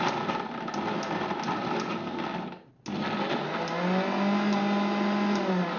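Electric mixer grinder with a steel jar grinding fried brinjal into a thick chutney paste, no water added. It runs, cuts off about three seconds in, and starts again a moment later, its motor hum rising in pitch during the second run.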